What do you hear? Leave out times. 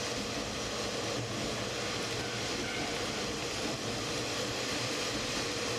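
Diesel train running along the rails with a steady rumble.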